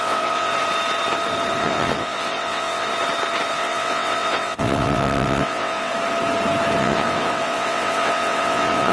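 Bell UH-1Y Venom helicopter in flight, heard from inside the cabin: a steady rush of noise with a constant high whine running through it.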